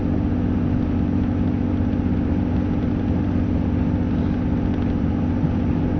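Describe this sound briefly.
Steady rumble of a JNR 12-series passenger train heard from aboard.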